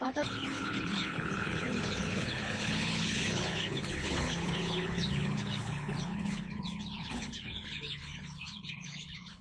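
Handheld gas blowtorch flame roaring as it heats the top of an old diesel engine for a fire start. It comes on suddenly, swells for a few seconds and slowly dies away, with small birds chirping throughout.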